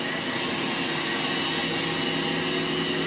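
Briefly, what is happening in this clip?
iRobot Roomba e5 robot vacuum running in spot-clean mode: its suction fan and brushes give a steady whir with several constant whining tones above it.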